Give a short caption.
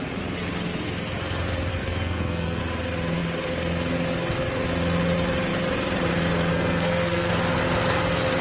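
Toro ProStripe 560 walk-behind rotary mower running steadily under load as it cuts grass short.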